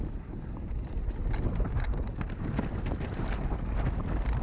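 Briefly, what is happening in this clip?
Wind buffeting the microphone of a helmet-mounted GoPro as a downhill mountain bike rolls fast over a dirt trail, with tyre rumble and a steady run of rattles and knocks from the bike over the bumps.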